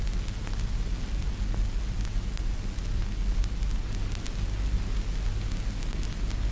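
Background noise of an old, worn recording: a steady low electrical hum with hiss, broken by a few sharp crackle clicks, three of them louder than the rest.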